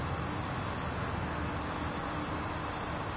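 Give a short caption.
A steady, unbroken high-pitched whine over a constant low hiss.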